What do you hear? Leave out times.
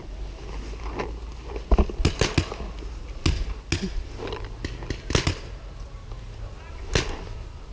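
Compressed-air paintball markers firing.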